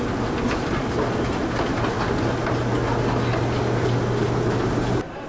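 Escalator running: a steady mechanical hum and rattle with scattered clicks from the moving steps, cutting off abruptly near the end.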